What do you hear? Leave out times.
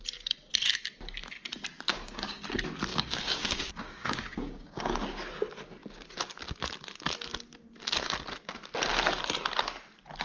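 Plastic shrink-wrap and bags crinkling and tearing as a parts box is unwrapped and handled, along with cardboard packaging being opened.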